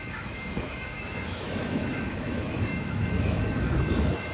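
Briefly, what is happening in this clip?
Freight train rolling past: a heavy rumble and the clatter of wheels on the rail.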